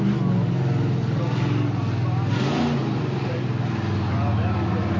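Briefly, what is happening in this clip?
A big truck engine running hard and revving, its pitch rising and falling, with people talking over it.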